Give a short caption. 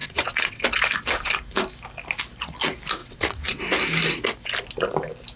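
Close-miked crunching and chewing of a crisp, flaky sausage pastry, a dense run of small crackles.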